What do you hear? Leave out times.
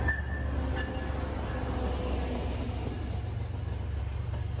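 MBTA HSP-46 diesel-electric locomotive with its MTU 16V4000 engine and bilevel coaches arriving.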